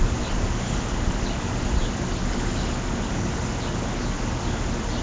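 Steady outdoor background hiss with faint, scattered high chirps through it, and a single sharp click near the end.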